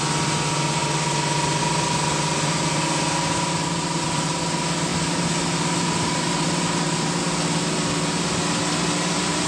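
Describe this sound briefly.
Bus engine running at a steady cruise, heard from inside the cabin: a steady low drone under a constant hiss of road and wind noise.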